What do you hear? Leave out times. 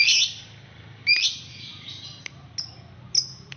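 Lovebird calling.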